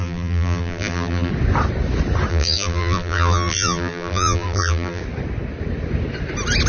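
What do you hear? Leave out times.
A labradoodle whining in short, high, squeaky glides several times while digging, with short bursts of its paws scraping through sandy soil.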